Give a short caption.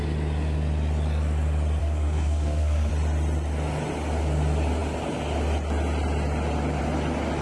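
A passenger train rolling slowly past, its coaches hissing over the rails, under a steady low drone from the diesel generator of the train's end power car. The drone grows louder as the power car comes close.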